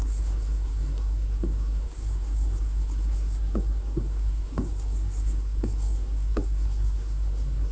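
Handwriting on a teaching board with a pen: scattered light ticks and faint scratching strokes as the letters are written, over a steady low hum.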